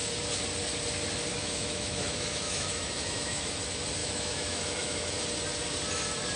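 Ampoule washing machine running: a steady mechanical drone from its turning infeed screw, star wheel and ampoule carriers, with a faint high whine held over it.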